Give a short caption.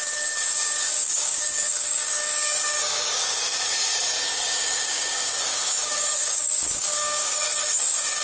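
A CNC router spindle routing a scroll pattern into a wood board: a steady high whine with a few even tones over the hiss of the bit cutting.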